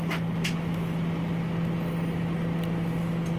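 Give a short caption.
Jet engine and airflow noise inside the cabin of an S7 Airbus A319 during descent: a steady rush with a low engine hum.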